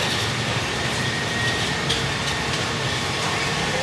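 Steady background noise of a busy street market with traffic, with a light click about two seconds in.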